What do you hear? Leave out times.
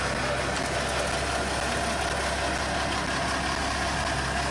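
Fishing boat's engine idling, a steady low drone with an even hum that does not change.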